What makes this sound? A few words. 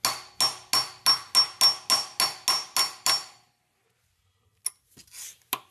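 hammer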